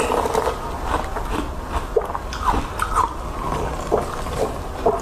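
Wet sucking and slurping at a block of frozen milk ice, with short, irregular squeaky mouth sounds as the lips work against the melting surface.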